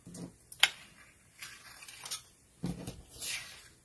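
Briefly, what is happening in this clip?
Paper craft pieces handled on a cutting mat: a few scattered taps, clicks and paper rustles.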